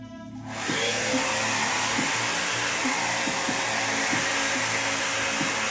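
Hair dryer switched on about half a second in and running steadily at an even level, blowing across wet acrylic paint.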